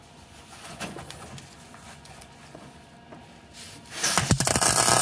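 Small clicks and taps of metal fuel-line fittings and braided hose handled by gloved hands. About four seconds in, a loud rough rustle of a glove rubbing right at the microphone lasts about a second and a half and cuts off abruptly.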